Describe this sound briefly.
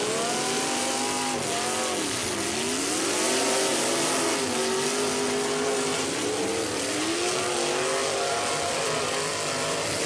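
Several demolition derby cars' engines revving hard and falling off, overlapping, as the cars back up and ram into one another.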